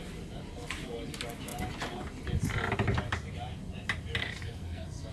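Clothes hangers clicking and knocking on a wardrobe rail as the wardrobe is handled, with a louder cluster of knocks and rustling about two and a half seconds in. Faint voices in the background.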